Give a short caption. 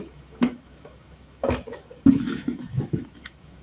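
Cardboard packaging being handled as a boxed nail printer is lifted out and set down: scraping rustles and light knocks of cardboard and plastic.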